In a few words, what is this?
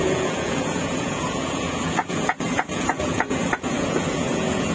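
cleaver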